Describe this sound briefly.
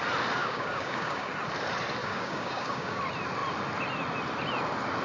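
Steady wind and surf noise.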